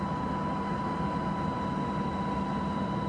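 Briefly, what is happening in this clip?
Steady engine drone and hiss, as heard aboard the aircraft doing the filming, with a constant high whine over it.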